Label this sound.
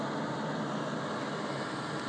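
excavator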